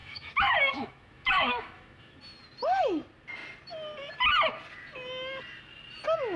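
Saint Bernard puppy crying in a string of short yelps and whines, about seven in all, one about two and a half seconds in rising and falling in pitch. These are the fretful cries of a puppy too scared to go down the stairs.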